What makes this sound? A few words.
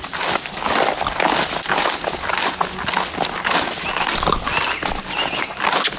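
footsteps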